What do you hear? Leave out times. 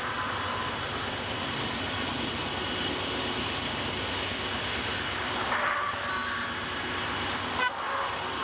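Long freight train of covered gondola cars rolling past in a steady rumble. Wheels click over rail joints in the latter half, and brief high squeals come now and then.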